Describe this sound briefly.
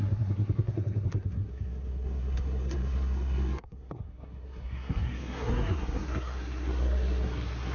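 Sport motorcycle engine heard from the rider's seat, running steadily at road speed.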